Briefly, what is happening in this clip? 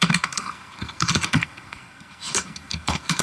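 Keystrokes on a computer keyboard, typed in irregular bursts with short pauses between them.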